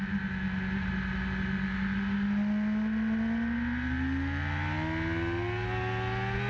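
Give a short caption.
BMW S1000RR's inline-four engine running hard on a race track, heard from an onboard camera.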